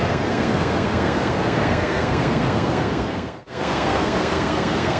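Sea surf breaking and washing over shoreline rocks, a steady loud rush. It drops out for an instant about three and a half seconds in, then goes on.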